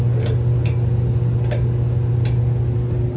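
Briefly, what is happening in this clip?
Furnace blower running with a steady low hum.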